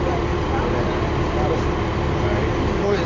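Steady city street noise, mostly traffic rumble, with faint voices underneath.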